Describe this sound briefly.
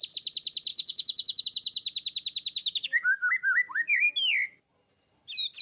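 White-rumped shama (murai batu) singing in harsh, rapid-fire phrases: fast rattling trills of quickly repeated notes alternate with lower slurred whistles that swoop up and down.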